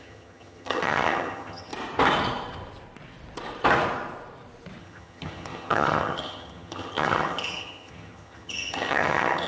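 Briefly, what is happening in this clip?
Squash rally.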